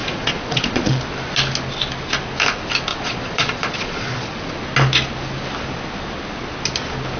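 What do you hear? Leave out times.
Irregular small clicks and taps of hand-repair work on a mobile phone: a precision screwdriver working on the plastic frame of a ZTE Skate Pro, the plastic housing being handled, and tiny screws clicking into a plastic cup.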